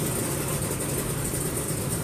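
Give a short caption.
Several two-stroke sport motorcycles idling together, making a steady, dense engine buzz with voices mixed in.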